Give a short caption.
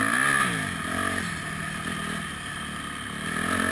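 Dirt bike engine revving up and down over and over as the rider accelerates, shifts and backs off on a motocross track, heard from the rider's helmet.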